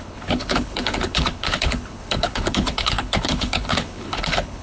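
Typing on a computer keyboard: an irregular run of quick key clicks with brief pauses between bursts.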